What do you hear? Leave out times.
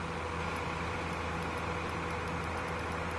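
A steady mechanical hum that holds an even level throughout, with a constant low drone and a fainter higher whine.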